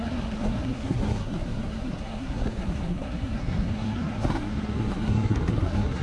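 A vehicle's steady low rumble.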